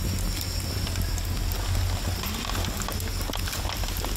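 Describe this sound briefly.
Wood fire crackling.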